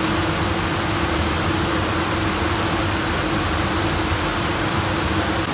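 Steady cabin noise inside an INKA-built economy-class train coach: an even hiss with a low hum and a constant mid-pitched tone.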